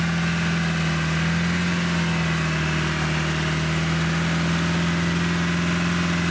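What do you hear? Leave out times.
Land Rover Discovery's engine pulling steadily under load through deep mud, holding nearly the same revs with small shifts in pitch.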